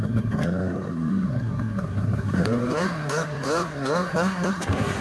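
Snowmobile engines running, one revved up and down about half a second in, then blipped quickly up and down several times in the second half.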